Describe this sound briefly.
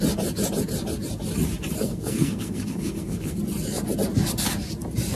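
Oil pastel scratching across paper in quick, repeated back-and-forth colouring strokes, faint.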